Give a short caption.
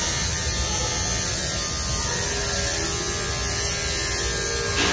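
Small cordless electric dog clipper running with a steady buzzing hum while trimming a schnauzer's head and face, with a couple of brief knocks.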